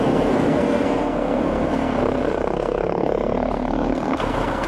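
KTM 500 EXC enduro motorcycle's single-cylinder four-stroke engine running while riding along a trail, its pitch rising and falling about halfway through as the throttle is worked.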